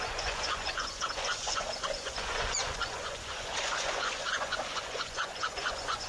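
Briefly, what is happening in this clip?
Ducks calling: a busy string of short, quick calls from several birds, overlapping throughout.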